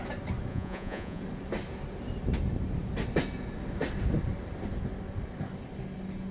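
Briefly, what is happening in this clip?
Indian Railways LHB passenger coach running at speed, heard from its open door: a steady rumble and hum with wheels clicking over rail joints.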